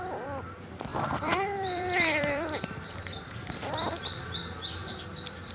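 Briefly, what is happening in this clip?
Kitten eating raw chicken and giving several cries that waver in pitch, over a steady stream of rapid high bird chirps.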